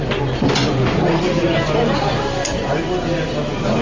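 Indistinct chatter of voices in a busy restaurant, with two sharp clinks of tableware, one under a second in and another near three seconds.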